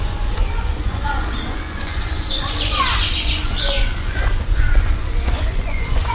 cologne, friedenspark, construction playground
soundmap nrw: social ambiences/ listen to the people in & outdoor topographic field recordings